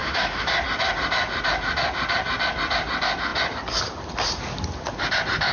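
Boston terrier panting rapidly with its mouth open, about six quick breaths a second, with a short break about three and a half seconds in.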